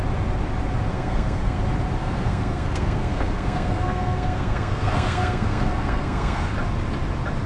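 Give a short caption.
DAF XF truck's diesel engine and road noise while driving.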